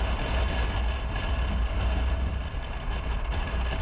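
Motorcycle riding along a road: a steady, unbroken mix of engine, tyre and wind noise with a heavy low rumble.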